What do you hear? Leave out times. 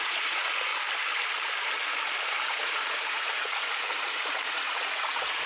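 Shallow rocky stream running over stones: a steady rush and trickle of water.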